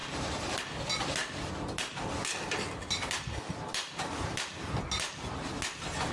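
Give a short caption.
Hand hammer beating a red-hot steel blade, cut from a tractor disc plough, on a round steel post anvil.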